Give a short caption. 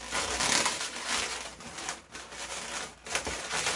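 Inflated 260 latex modelling balloon being twisted and its loops pulled through one another, the latex rubbing against itself and against the hands with an uneven crinkling scrape that swells and dips with each grip and pull.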